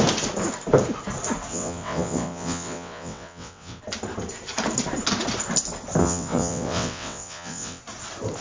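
Two dogs, a collie and a Belgian Tervuren puppy, playing rough: short, irregular dog whines and noises, mixed with the scuffle and click of paws and claws on a wooden floor and rug.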